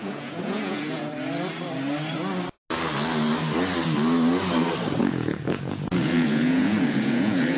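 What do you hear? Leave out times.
Enduro dirt bike engines revving hard on a dirt track, the pitch rising and falling quickly as the throttle is worked.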